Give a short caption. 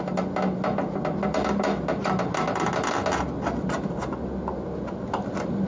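Small screws being set into a DVR's sheet-metal bottom panel and driven in with a hand screwdriver to hold the hard disk: a few separate clicks and taps.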